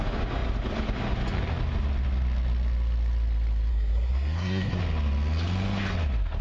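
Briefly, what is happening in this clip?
Factory exhaust of a 2011 Corvette Z06's 7.0-litre V8, heard from between the mufflers.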